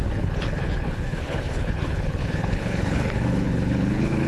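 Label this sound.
motorcycle engine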